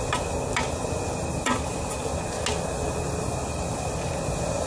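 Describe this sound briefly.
Campfire cooking.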